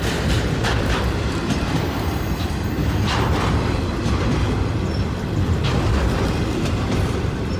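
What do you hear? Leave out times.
BNSF intermodal freight train rolling past close by.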